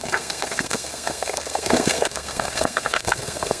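Light, irregular clicks and scuffs of hands working a rubber seal onto the edge of a Vespa scooter's metal side cowl.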